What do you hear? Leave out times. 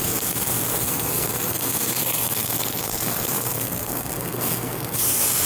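Steak searing in a very hot enamelled cast-iron pan.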